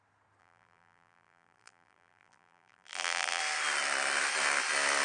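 Cordless drill starting about three seconds in and running steadily at full speed with a high whine, working a fastener into a hole in the brick wall to secure a conduit strap.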